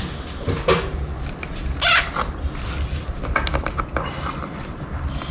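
Hands handling the washdown pump motor's red and black wires, looping them back and cinching them with a cable tie: soft rustles and small clicks, with a brief sharper scrape about two seconds in and a quick run of ticks a little later. A faint steady low hum lies underneath.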